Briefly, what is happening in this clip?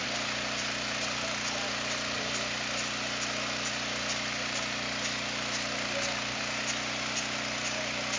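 Small engine-driven water pump running steadily at constant speed, feeding a high-pressure hose stream.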